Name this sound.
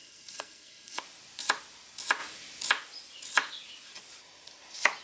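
knife chopping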